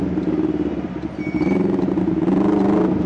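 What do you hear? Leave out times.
Motorcycle engine heard from the rider's seat while riding in traffic, its note rising and falling with the throttle.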